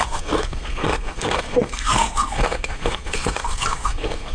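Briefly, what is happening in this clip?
Hard frozen ice cubes being bitten and chewed close to the microphone: a dense, irregular run of sharp crunches and cracking throughout.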